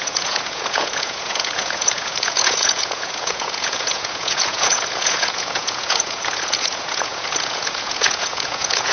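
Irregular crunching and crackling of grit and dry leaves on a tarmac lane as the low camera is moved along it, sharp crackles over a faint hiss.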